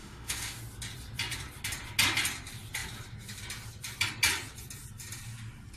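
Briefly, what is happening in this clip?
Stainless-steel wire kitchen trolley basket being scrubbed by hand with soapy water: irregular rubbing strokes along the metal rail, with a few sharper clicks of the wire frame. A steady low hum runs underneath.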